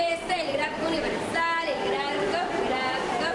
Juárez, Cuauhtémoc, Mexico City, Federal District, Mexico - drink seller
Woman inside the station selling drinks.